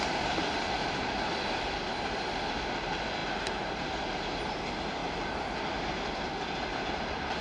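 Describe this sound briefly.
Freight train of hopper wagons rolling away along the track: a steady rumble of wheels on rail that fades gradually as the train recedes.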